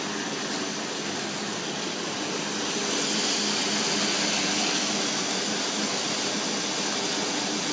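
Central-drum slitting and rewinding machine running: a steady mechanical whir and hiss from its drives and from the paper web travelling over the rollers, swelling slightly about three and a half seconds in.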